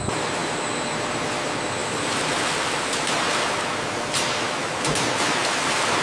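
Water rushing and churning steadily in stainless steel wash tanks, with a few brief sharper splashes about halfway through.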